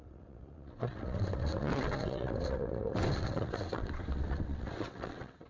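Car collision heard through a dashcam: a sudden loud bang about half a second in, then crunching and heavy knocks around one and a half and two and a half seconds in over a held, wavering tone. The noise dies away near the end.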